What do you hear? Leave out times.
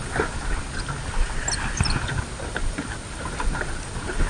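Small waves lapping and slapping against the side of an aluminium boat, with many irregular small knocks, and wind buffeting the microphone as a low rumble.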